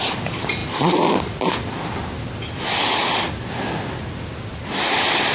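A young child snoring in sleep: one loud, low snore about a second in, then two softer, airy breaths around two and a half and four and a half seconds in.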